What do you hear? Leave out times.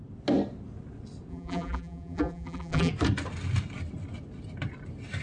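A handful of sharp plastic knocks and scrapes as a plastic rat snap trap with a caught rat in it is nudged across a wooden cabinet floor with a green plastic tool.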